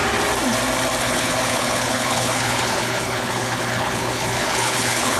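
Steady low machine hum with a faint hiss.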